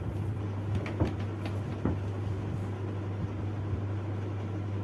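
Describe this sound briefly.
Steady low hum under a constant hiss.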